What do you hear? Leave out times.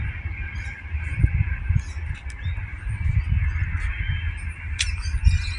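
Birds chirping over a gusty low rumble as a 4000 Class electric train approaches.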